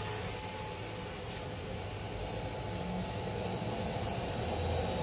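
Gear motor of an empty 100-litre sigma-blade kneader mixer running the blades in reverse while the inching button is held: a steady mechanical hum with a thin high-pitched whine that jumps up in pitch just under a second in.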